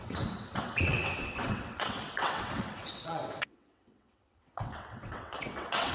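Table tennis rally: the ball clicking sharply off the bats and the table, several hits spaced roughly half a second to a second apart, each with a short ringing ping. The sound cuts out for about a second past the middle, then the clicks resume.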